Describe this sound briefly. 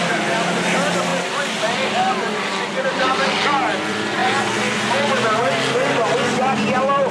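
Several four-cylinder sport compact race cars running in a pack on a dirt oval. Their engines rise and fall in pitch, overlapping, as they rev through the corners and down the straights.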